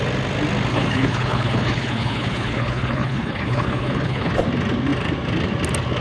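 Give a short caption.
Mahindra 585 DI four-cylinder diesel tractor engine working under load as it pulls a fully loaded sand trolley away.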